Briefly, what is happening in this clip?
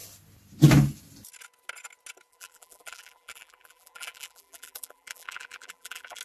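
A snare drum's metal hoop and head being handled and fitted onto the shell.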